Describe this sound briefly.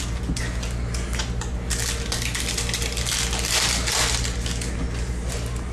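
Panini Donruss Optic basketball card packs and cards being handled.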